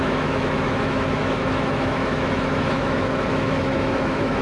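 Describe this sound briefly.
Diesel engine of a Hyundai 220 hydraulic excavator running steadily under load as it digs and swings soil into a dump truck, its pitch shifting slightly now and then. The truck's idling diesel is likely blended in.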